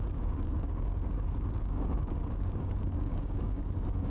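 Steady in-cabin drone of a 1990 Mazda RX-7 GTU cruising at about 50 mph: its 13B rotary engine and road noise, with no change in speed.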